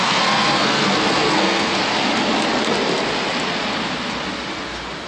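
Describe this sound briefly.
HO scale Trans Europ Express model train running past on the track.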